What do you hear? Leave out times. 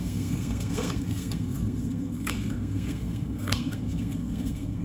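Surgical dressing on a foot being unwrapped and cut away by hand: scattered rustles and a few sharp clicks.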